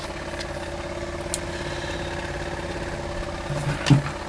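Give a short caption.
Small electric motor driving a laser-cut steel 24-pole magnet rotor on its shaft, running at a steady speed with an even hum and whir.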